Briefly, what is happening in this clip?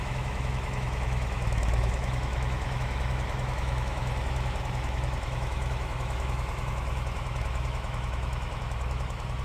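1955 Allis-Chalmers WD45 tractor engine running at a steady low throttle as the tractor drives, with an even low pulsing exhaust beat.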